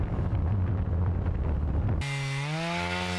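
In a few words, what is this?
ice auger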